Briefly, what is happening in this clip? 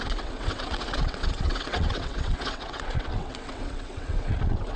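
Rockrider XC50 mountain bike rolling over a rough dirt track, heard through a handlebar-mounted camera: the tyres crunch on the ground, and the bike rattles and knocks over the bumps, with repeated heavy jolts.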